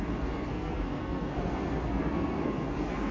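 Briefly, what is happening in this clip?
Steady low rumbling background noise of an underground metro station, unchanging throughout.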